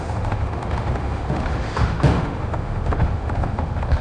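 A few faint soft taps of fingers dabbing thick acrylic paint onto a canvas, the clearest about halfway through, over quiet room tone.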